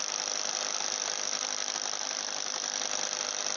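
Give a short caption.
Electric rotary hammer drill with a core bit boring into a wall.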